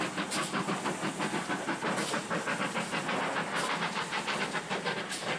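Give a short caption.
GWR pannier tank steam locomotive hissing steam.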